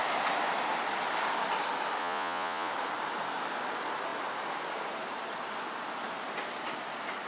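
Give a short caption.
Steady road traffic noise: buses and cars passing on a busy road, a continuous hiss of tyres and engines that swells and eases as vehicles go by.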